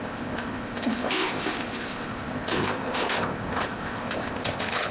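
Pork-bone broth at a steady boil in a large cauldron, while a plastic dipper scoops and pours broth through a wire-mesh strainer. Splashes and several sharp knocks of the dipper against the strainer and pot start about a second in.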